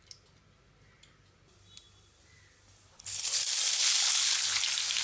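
Chopped onions dropped into hot mustard oil in a non-stick pan: after a quiet stretch with a few faint clicks, a loud sizzle starts suddenly about three seconds in and keeps going as the onions begin to fry.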